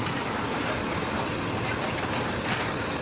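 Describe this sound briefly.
Automated side-loader garbage truck running at the curb while its hydraulic arm grabs and lifts a trash cart: steady engine and hydraulic noise, with a few short squeals and occasional knocks of the cart and arm.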